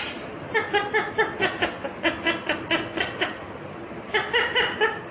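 Indian ringneck parakeet calling: a harsh squawk just after the start, then a quick run of short repeated pitched notes, a pause, and a few more notes near the end.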